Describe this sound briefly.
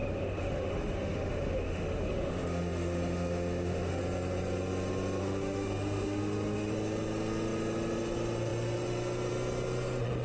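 Kawasaki Z900RS inline-four engine running through its stock full exhaust system while riding on the road. Its pitch climbs slowly and steps back down a few times, over a steady rush of noise.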